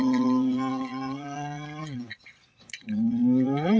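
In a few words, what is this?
human voice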